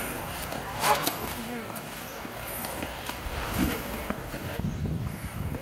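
Distant voices over a steady low outdoor rumble, with a few faint sharp knocks.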